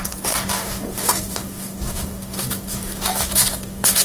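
Empty cardboard toilet-paper tubes being squeezed in and pushed into one another: a string of short, dry cardboard scrapes and crinkles.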